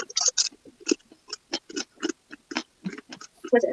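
Crunchy chewing of a Paqui One Chip tortilla chip: a string of short, irregular crackles, several a second.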